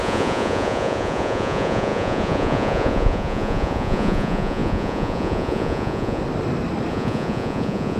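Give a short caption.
Jet airliner flying low overhead on final approach to land.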